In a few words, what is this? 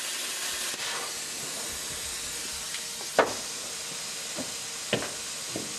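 welding arc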